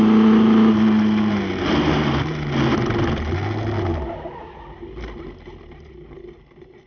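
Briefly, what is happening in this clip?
Club Ford's Ford Kent four-cylinder engine running at high, steady revs.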